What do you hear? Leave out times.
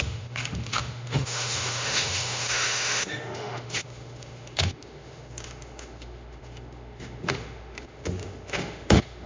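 Knife work on a whole snapper on a plastic cutting board: a quick run of scraping clicks and knocks.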